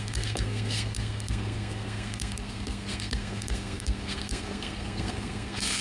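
Felt-tip pen writing on paper: faint, short scratches and taps of the tip as the letters are formed, with a slightly longer scratch near the end.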